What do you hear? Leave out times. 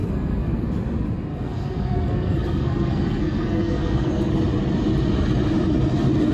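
New York City subway train approaching through the tunnel, a steady rumble that grows gradually louder.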